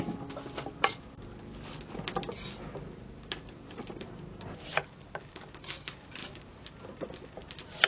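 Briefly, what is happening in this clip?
Cleaver chopping peeled taro and carrot on a round wooden chopping board.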